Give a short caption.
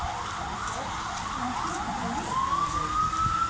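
Emergency-vehicle siren.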